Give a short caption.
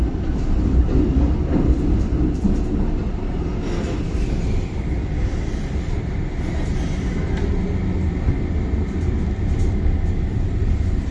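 MTR Island Line M-Train running on an elevated track, heard from inside the carriage: a steady rumble of wheels and running gear.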